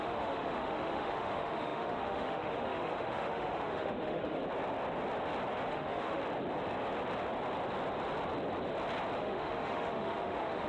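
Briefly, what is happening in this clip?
Steady, loud rush of wind noise on a gliding FPV model plane's onboard microphone, the motor throttled back to almost nothing, with a faint whistle that wavers slowly in pitch.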